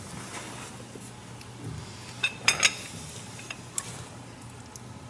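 Light metallic clinks and taps from a large four-jaw lathe chuck being hand-turned and its jaws adjusted while a part is dialed in, several clustered about halfway through and a couple more near the end, over a faint steady low hum.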